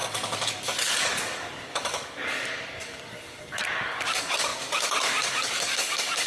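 Airsoft guns firing in rapid runs of sharp clicks, with one louder single crack a little past the middle.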